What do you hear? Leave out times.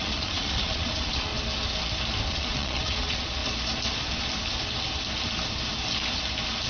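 A steady, even crackling hiss like rain or sizzling, strongest in the upper range.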